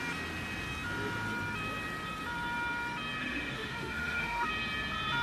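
Several German two-tone emergency-vehicle sirens (Martinshorn) sounding at once from a passing convoy, each alternating between its two pitches out of step with the others, over the steady engine and tyre noise of the vehicles.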